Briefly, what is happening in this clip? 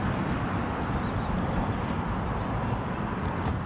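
Wind buffeting a cap-mounted action camera's microphone.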